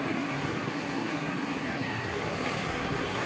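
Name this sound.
engine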